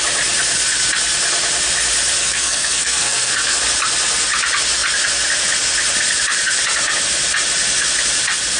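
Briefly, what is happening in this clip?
Steady hiss of a sanding block against the rim of a spinning wooden sawmill wheel, driven by a small electric motor through a belt, as a crown is sanded onto the wheel.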